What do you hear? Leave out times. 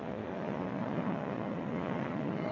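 Steel roller coaster train running along its track, a steady noisy rush, with people's voices mixed in.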